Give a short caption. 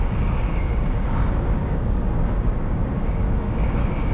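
Semi truck running at steady highway speed, a constant engine drone mixed with tyre and road noise, heard from inside the cab.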